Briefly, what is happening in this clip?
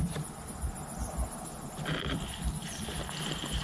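Campfire burning quietly, with scattered sharp pops and knocks.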